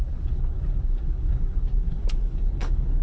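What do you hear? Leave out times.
A car driving.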